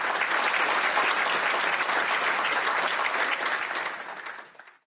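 Audience applauding, many hands clapping at a steady level, fading out and stopping just before the end.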